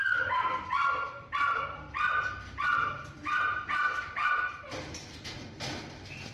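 A dog gives short, high-pitched whining cries, about eight in a row at roughly two a second, which fade to fainter, noisier sounds near the end.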